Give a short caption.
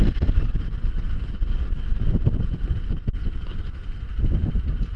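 Hero XPulse 200's single-cylinder engine running at low speed while riding, picked up on a close-worn lavalier mic along with heavy wind and road rumble. A few sharp clicks come through.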